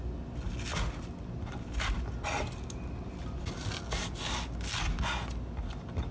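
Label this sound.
knife chopping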